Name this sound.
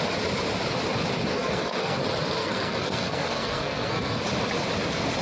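sea waves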